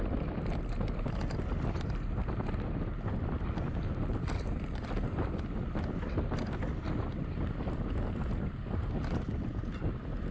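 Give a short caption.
Heavy wind noise on the microphone of a camera riding along on a mountain bike at speed, with low rumble from the ride and scattered sharp clicks and knocks from the bike.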